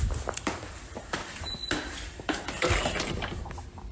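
Scattered light clicks and knocks over a low rumble: handling noise from a phone being moved about.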